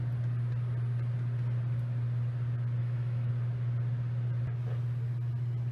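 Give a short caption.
Steady low machinery hum with no change in level.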